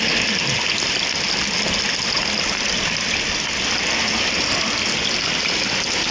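Rain falling steadily on wet, muddy ground: an even hiss with a few faint ticks.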